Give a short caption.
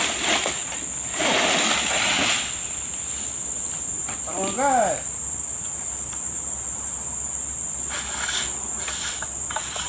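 A steady high-pitched insect drone.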